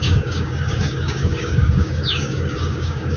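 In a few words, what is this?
bird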